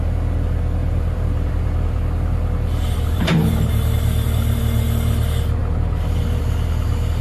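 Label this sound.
backhoe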